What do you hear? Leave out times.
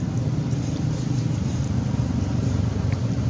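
Steady low rumbling noise.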